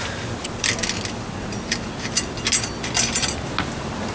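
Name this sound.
bicycle chain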